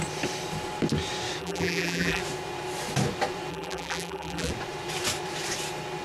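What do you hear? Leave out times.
Screwdriver and screw working against the metal amplifier chassis: scattered small clicks and knocks as the screw is backed out and handled.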